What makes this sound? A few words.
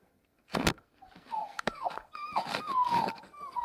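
puppy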